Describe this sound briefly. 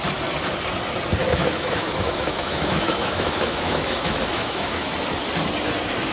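Lionel postwar O-gauge Santa Fe F-3 diesel and its passenger cars running on tinplate three-rail track: a steady rumble of the motor and metal wheels on the rails.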